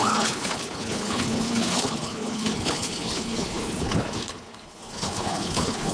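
Children's track-ride cars running along a metal-plated track: a steady noisy rumble with repeated clicks and knocks and a faint hum. The noise drops away briefly about two-thirds of the way in.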